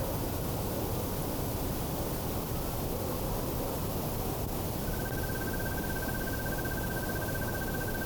SP, Santa Maria di Licodia CT, Italy - Night ambiente
first evening without wind. storm is still
22 March, 19:59